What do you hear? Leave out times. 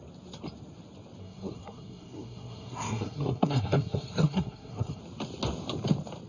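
Irregular thumps, knocks and rustling of bags being lifted and pushed into the overhead luggage racks of a train carriage.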